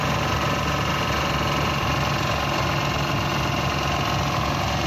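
Engine of a traditional wooden dhow running steadily under way, heard loud from on board.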